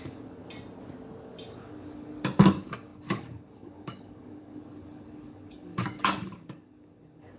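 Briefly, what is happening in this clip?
Kitchen scissors and a knife clattering and knocking against a wooden cutting board as they are put down and picked up while raw chicken breast is trimmed.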